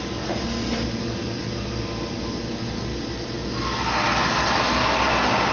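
Hydraulic elevator's pump motor running behind a closed machine-room door: a steady hum, then a louder whirring rush that builds about three and a half seconds in.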